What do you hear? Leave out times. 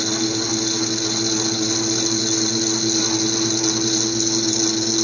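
Horizontal milling machine running with a slitting saw on its arbor, a steady hum.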